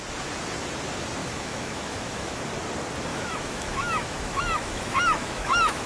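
Steady rush of ocean surf and wind. From about halfway in, a bird calls over it again and again: short rising-and-falling notes a little under two a second, getting louder.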